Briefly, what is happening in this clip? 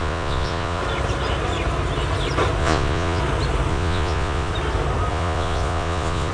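Steady low outdoor rumble with scattered bird chirps.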